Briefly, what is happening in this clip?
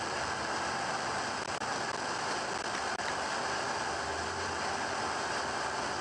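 A field of RUSH crate dirt late model race cars running at speed, their V8 engines blending into one loud, steady engine noise.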